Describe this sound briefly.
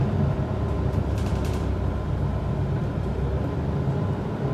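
Cabin sound of a 2021 Gillig BRT bus under way: its Cummins L9 inline-six diesel drones steadily, with a faint drivetrain whine that rises and falls several times as the bus speeds up and slows.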